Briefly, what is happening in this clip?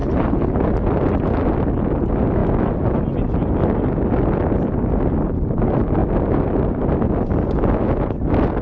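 Wind buffeting the action camera's microphone: a steady, dense rumble that covers everything else.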